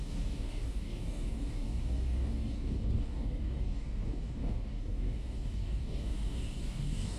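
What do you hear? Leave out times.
Loud, steady engine, road and wind noise inside a moving angkot minibus, with a heavy low rumble.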